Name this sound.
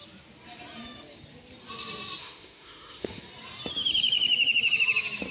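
parakeet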